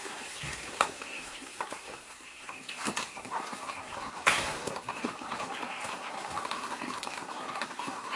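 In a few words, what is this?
ducklings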